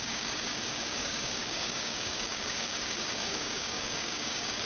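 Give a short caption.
Lego Technic motor driving the gear train of a rotating turntable, a steady, even whir with a faint hum.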